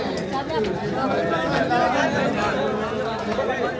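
Crowd of men's voices talking and calling over one another, a steady babble with no single clear voice.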